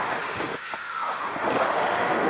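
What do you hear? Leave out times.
Wind rushing over the camera's microphone during a paraglider flight, swelling and fading in gusts.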